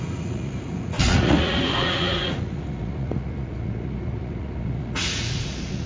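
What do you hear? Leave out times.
Metro-North M7 railcar running, heard from inside its restroom: a steady hum from the moving car.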